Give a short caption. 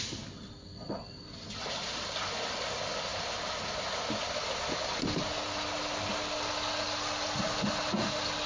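Sharp clicks of circuit breakers and the RCCB being switched on in a water-pump control panel, with the pump cables disconnected.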